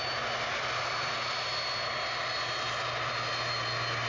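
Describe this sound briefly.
Boeing 767-300's twin jet engines running at low taxi power as the airliner taxis toward and past.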